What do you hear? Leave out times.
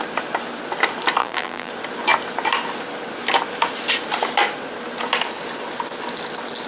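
Birria gravy running out of the bottom release of a gravy separator into a bowl, drawn off from under the fat layer.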